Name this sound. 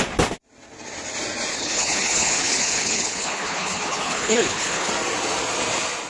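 firecracker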